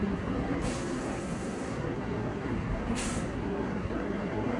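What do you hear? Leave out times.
Compressed air hissing in bursts at a tyre changer.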